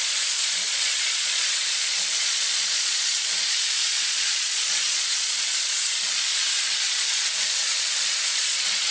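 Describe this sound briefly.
GWR Manor-class 4-6-0 steam locomotive 'Erlestoke Manor' pulling away with its cylinder drain cocks open.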